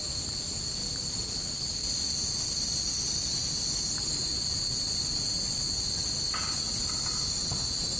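Cicadas buzzing steadily in the summer trees, a continuous high, even drone.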